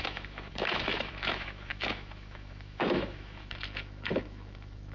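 Footsteps: a handful of uneven steps, with the loudest step about three seconds in.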